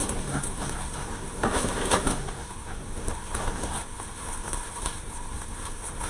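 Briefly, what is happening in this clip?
Fabric ribbon loops and the grapevine wreath rustling and crinkling as bow loops are handled and adjusted, in short scattered rustles over a steady background hiss.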